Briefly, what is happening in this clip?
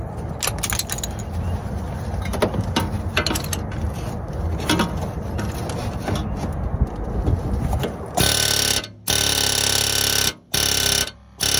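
Scattered metallic clicks and knocks of hand tools working on a car's front wheel hub, over a low rumble.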